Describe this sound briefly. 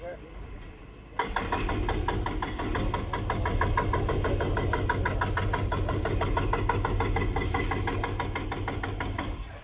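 Excavator's diesel engine running under load as it works at the base of a multi-storey concrete building.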